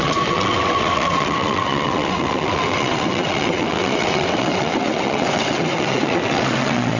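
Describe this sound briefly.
A train running past on the rails.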